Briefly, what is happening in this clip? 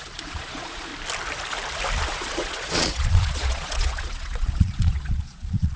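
Sea waves washing onto a shingle shore.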